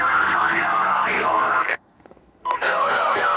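Military radio chatter: a voice over a radio net reading out a close-air-support brief. Transmission drops out for under a second about halfway, then a short beep and the voice resumes.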